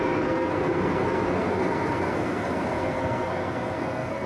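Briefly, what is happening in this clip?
New Holland TD5.110 tractor's diesel engine running steadily under load while pulling a mounted plough through the soil, with a constant engine hum.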